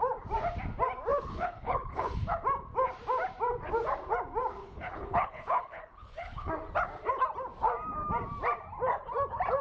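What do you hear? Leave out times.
A crowd of dogs barking together.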